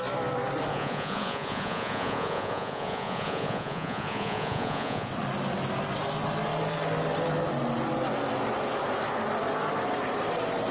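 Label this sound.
race car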